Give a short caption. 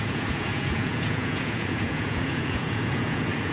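Pocket tissue production line running: a steady, dense mechanical clatter of folding, conveying and packing machinery. Short hisses cut in now and then.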